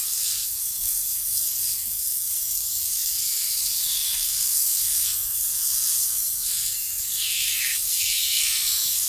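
Aerosol can of Tuff Stuff foam upholstery cleaner spraying onto a fabric seat cover: a soft hiss that swells in a few bursts as the can is swept across the seat.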